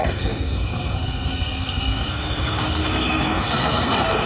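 E-Flite A-10 RC jet's twin electric ducted fans spooling up for the takeoff roll: a whine that climbs in pitch and grows steadily louder.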